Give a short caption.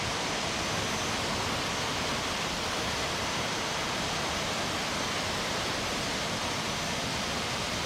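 Blast furnace being tapped: a loud, steady rushing noise from molten iron and slag jetting out of the open taphole.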